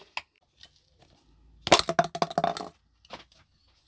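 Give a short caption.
Small parts and tools being handled on a wooden workbench: scattered light clicks.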